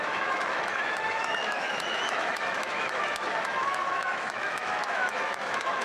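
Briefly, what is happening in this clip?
Football stadium crowd applauding.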